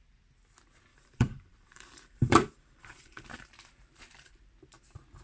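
Cardboard gift box being handled: two sharp knocks about a second apart as the lid is set down, with crinkling of paper packaging around and after them.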